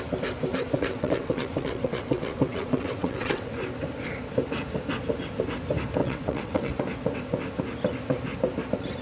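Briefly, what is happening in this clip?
Honey bees from a colony under a mobile home buzzing in a steady hum.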